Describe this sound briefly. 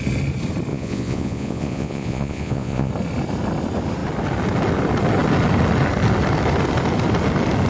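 Honda XR250 Tornado's single-cylinder four-stroke engine running at road speed under heavy wind rush on the microphone. The engine note shows early on.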